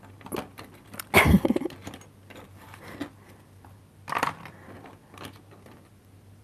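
Plastic marker pens clicking and knocking together as they are picked through on a cluttered desk, in a few separate handfuls, the loudest about a second in.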